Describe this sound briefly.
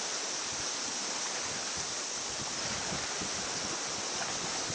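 Steady outdoor wind noise with a constant hiss, buffeting the microphone in a few low gusts.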